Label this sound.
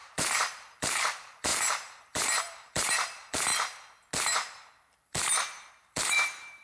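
carbine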